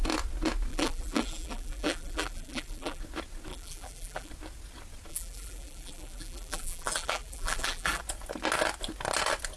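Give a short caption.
Dry white chalk blocks being bitten and chewed: a steady run of small crisp crunches, broken by several louder clusters of sharp bites.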